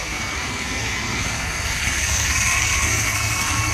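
A motor engine running steadily, a low rumble that grows louder about a second in, with a faint steady whine above it.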